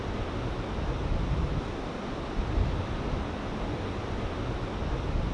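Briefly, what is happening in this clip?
Ocean surf: a steady hiss of breaking waves and whitewater.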